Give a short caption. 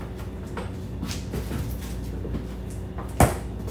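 Clicks, knocks and clinks of a soda bottle being put away in a refrigerator and its door handled.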